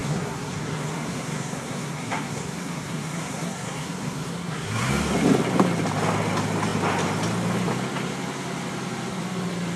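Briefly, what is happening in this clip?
Engine of an off-road rock crawler running at low speed as it crawls over boulders.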